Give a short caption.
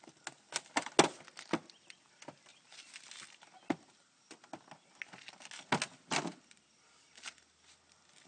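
A series of irregular knocks and thumps, a few of them louder, with quiet stretches between.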